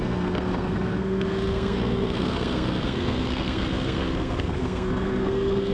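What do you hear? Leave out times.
Sport motorcycle engine heard from the rider's seat over wind rush.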